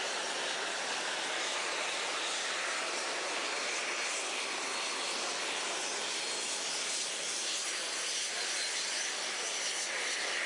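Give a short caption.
PZL TS-11 Iskra jet trainers' turbojet engines running as the jets taxi: a steady, loud jet roar with a faint high whine over it.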